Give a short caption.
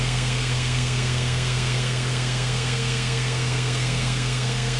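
Electric pedestal fan running steadily: a constant low motor hum under an even rush of air.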